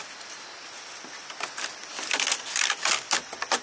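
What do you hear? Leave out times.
Insects calling in a steady high-pitched drone.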